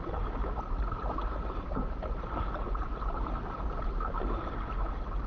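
Kayak paddle strokes on calm water: the blades dipping in with soft, irregular splashes and drips. A steady thin high tone runs beneath.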